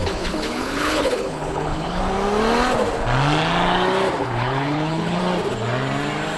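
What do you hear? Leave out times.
Toyota Verossa drift car's 2JZ straight-six, tuned to about 500 horsepower, revving up again and again.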